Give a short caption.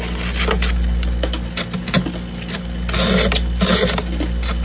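Crisp crunching and scraping of freezer frost in clusters of sharp crackles.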